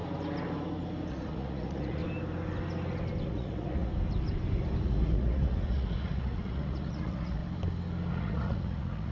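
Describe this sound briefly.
Supermarine Spitfire Mk IIa's Rolls-Royce Merlin V12 running at low power on the landing approach: a steady, deep drone that grows slowly louder as the aircraft nears. The engine is still running normally here.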